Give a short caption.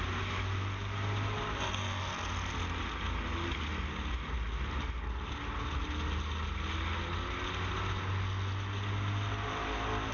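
Camaro street stock race car's engine at racing speed, heard from inside the car, its revs rising and falling over and over as it accelerates down the straights and lifts for the turns.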